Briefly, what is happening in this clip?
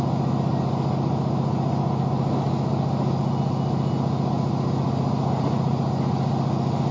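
Underfloor MAN D2876 inline-six diesel engine of a Class 769 bi-mode unit running at a steady speed with a constant low drone, heard from inside the passenger saloon above it.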